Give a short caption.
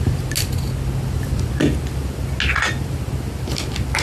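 Small plastic cases being handled and opened: a scattering of sharp plastic clicks and taps, some in quick pairs, over a faint low hum.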